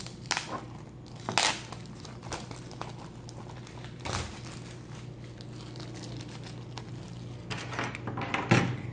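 Plastic shrink-wrap being peeled and torn off a Blu-ray case: crinkling with scattered sharp crackles, loudest about one and a half seconds in and again near the end.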